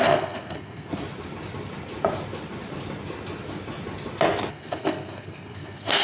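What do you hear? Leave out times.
A kitchen knife cutting on a plastic cutting board: a few scattered strokes.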